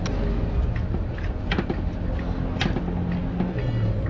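Busy street ambience: a steady low rumble with a few sharp clicks.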